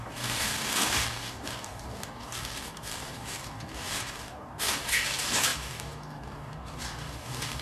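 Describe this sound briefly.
Packaging being handled while a metal dip attachment is unboxed: intermittent rustling and crackling, with a few sharp knocks.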